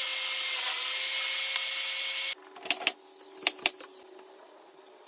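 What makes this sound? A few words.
table saw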